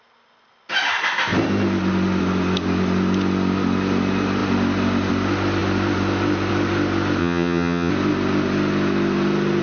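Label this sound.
motorcycle engine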